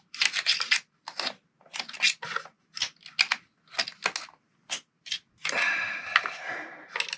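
Small metal hand tools clicking and ticking irregularly against an RC truck's motor mount and screws as they are tightened with a thin 7 mm wrench. A longer scraping rustle comes about five and a half seconds in.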